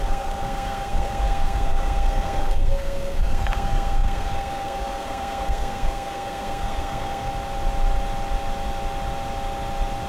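A steady electrical whine of two mid-pitched tones from the soldering bench equipment, with soft low bumps from handling, a light tap about two and a half seconds in and a small click about a second later as tools touch the board.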